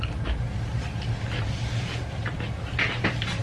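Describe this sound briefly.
Close-up eating sounds.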